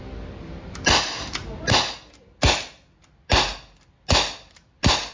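Umarex TR50 .50-calibre CO2-powered revolver firing six shots in steady succession, starting about half a second in. Each is a sharp, sudden pop, a little under a second apart.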